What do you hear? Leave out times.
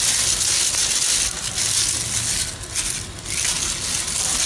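A low, steady hum and hiss.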